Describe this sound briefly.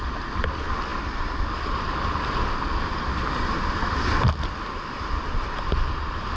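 Whitewater rapids rushing steadily around a kayak, with a heavy low rumble of water and wind buffeting the microphone.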